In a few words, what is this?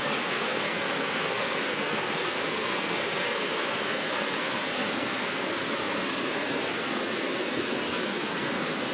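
stream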